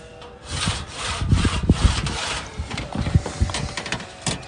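Metal roof shingle and valley flashing sliding and scraping over each other and the roof underlayment as they are fitted by hand, with a few light knocks of the sheet metal and a sharp click near the end.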